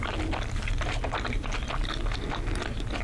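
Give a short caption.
Close-miked chewing and crunching of crispy fried balls, a dense run of irregular wet and crisp mouth sounds, over a low steady hum.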